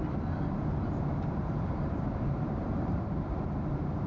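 Airliner passenger cabin noise in flight: a steady, even rumble and hiss with most of its weight low down.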